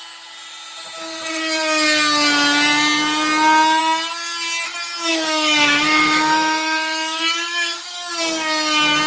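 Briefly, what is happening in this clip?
Oscillating multi-tool running and cutting into the wooden edge of a countertop sink cutout. It holds a steady high hum whose pitch dips each time the blade bites and comes back up between cuts.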